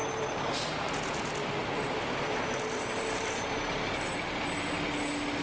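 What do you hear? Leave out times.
Diesel fire engines and a ladder truck passing slowly one after another, their engines running steadily, with short sharp hisses of air brakes among them.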